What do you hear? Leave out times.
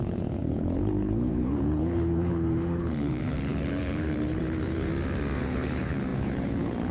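250 cc dirt bike engine under way at speed. Its pitch rises and falls over and over as the throttle is opened and closed.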